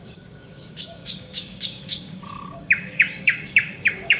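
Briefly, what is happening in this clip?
Songbirds singing, with rapid repeated trills and chirps overlapping one another.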